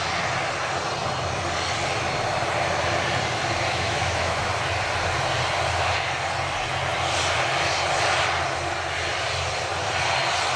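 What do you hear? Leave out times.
ATR 72-600 turboprop airliner running at close range, a loud, steady drone of its engines and propellers with a constant hum in it.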